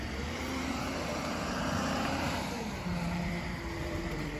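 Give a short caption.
Truck engine running, its pitch slowly rising and falling over a steady low rumble.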